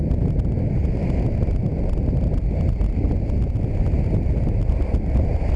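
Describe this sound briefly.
Wind buffeting the microphone of a helmet-mounted action camera on a moving road bike: a loud, steady low rumble with a constant patter of small knocks from the shaking camera.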